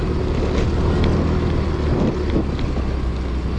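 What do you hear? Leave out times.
Scooter engine running steadily while riding over sand, with wind noise on the microphone and a few short clicks and knocks as the bike jolts.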